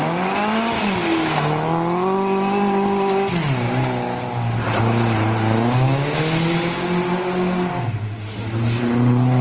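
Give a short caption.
Škoda Felicia rally car's engine revving hard through the gears as it drives past at speed, its pitch climbing and dropping again with each gear change and lift.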